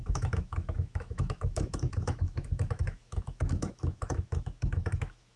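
Fast typing on a computer keyboard, a quick run of key clicks that stops shortly before the end.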